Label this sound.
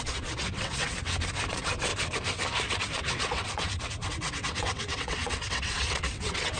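sandpaper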